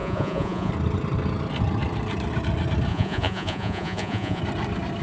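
A small engine idling steadily with a low rumble, with a few light clicks and knocks over it.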